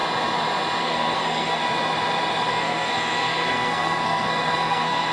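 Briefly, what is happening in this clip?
Harbor Freight electric heat gun running steadily, blowing hot air: a steady rush of air with a motor whine, used to soften the glue holding an earbud's shell together.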